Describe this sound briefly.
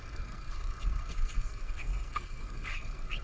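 Steady low rumble of wind and a boat motor on a small inflatable boat at sea.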